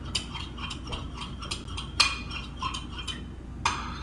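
A utensil clicking against a glass bowl while a wet mixture is stirred together: irregular light taps, a few a second, with a louder clink about two seconds in and another near the end.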